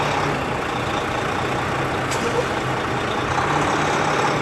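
Semi-truck diesel engine running steadily at low revs while the tractor-trailer reverses slowly, a steady low hum.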